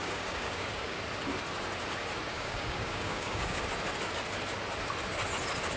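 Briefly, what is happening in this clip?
A bristle brush scraping oil paint across stretched canvas in quick clusters of short strokes, over a steady outdoor hiss.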